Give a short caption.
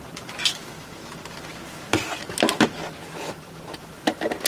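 Handling noise on a workbench: scattered sharp clicks and knocks as tools, a multimeter and its test leads are moved and set down on a cutting mat.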